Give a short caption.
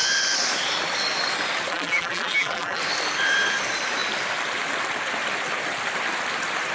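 River water running steadily over stones, with small birds calling over it in short high chirps.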